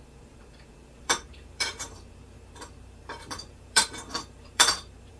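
Metal spoon clinking and scraping against a ceramic plate as rice is scooped up: a series of short, sharp clinks, the loudest about three and a half and four and a half seconds in.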